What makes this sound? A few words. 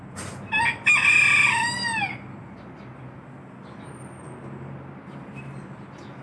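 rooster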